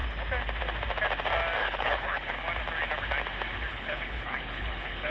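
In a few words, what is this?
radio scanner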